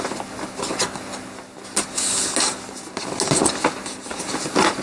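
A small blade cutting packing tape on a cardboard box, and the box being handled and opened, with a few sharp clicks and taps and a short scrape.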